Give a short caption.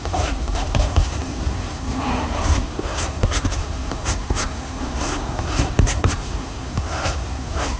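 Watercolour pencil scratching faintly on journal paper in quick, short back-and-forth colouring strokes.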